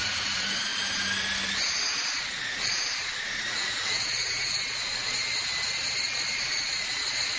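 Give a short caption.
Electric motors and rotors of a Lama V3 coaxial RC helicopter whining.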